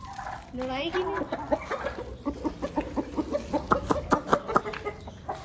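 Chickens and roosters clucking while they are being fed, ending in a quick run of short clucks, about five a second.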